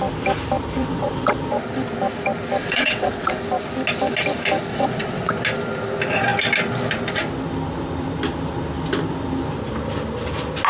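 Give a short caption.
Silicone spatula and a rectangular tamagoyaki pan clattering and tapping while a rolled omelette is pushed and turned in the pan: scattered light clicks.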